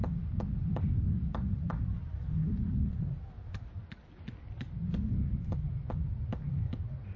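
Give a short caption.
Dry kava root being pounded with a hand stone on a stone block.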